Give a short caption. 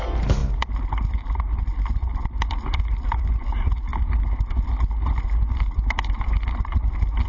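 Bike-mounted camera rattling along a rough dirt track: a steady low rumble of wind and vibration with irregular clicks and knocks.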